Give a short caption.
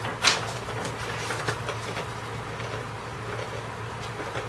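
A steady low hum, with light handling noises over it.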